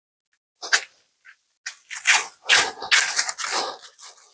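A few short, irregular scuffs and slaps of a toddler's plastic sandals on a concrete path: one step about a second in, then a quick cluster of steps between two and four seconds.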